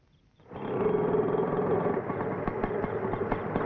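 An auto-rickshaw engine running with a steady, rapid rattle, starting a little under half a second in after a brief silence.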